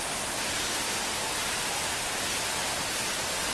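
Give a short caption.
A steady, even hiss with no separate clinks or knocks.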